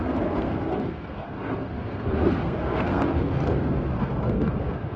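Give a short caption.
Fighter jet flying a display overhead.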